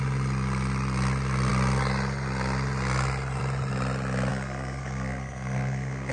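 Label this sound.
tractor engine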